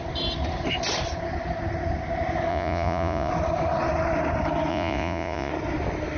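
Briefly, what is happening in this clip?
Freight train of autorack cars moving on the rails.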